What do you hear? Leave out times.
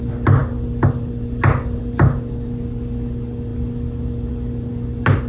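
Chef's knife slicing crab sticks on a wooden cutting board.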